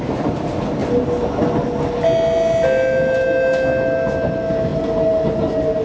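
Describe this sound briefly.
Inside a moving SMRT Kawasaki C151B electric train, with steady wheel-on-rail rumble throughout. The traction motors' whine rises in pitch as the train accelerates, holds.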